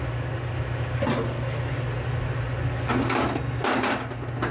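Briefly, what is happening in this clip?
Scattered knocks and clinks of dishes and utensils being handled in a kitchen, over a steady low hum.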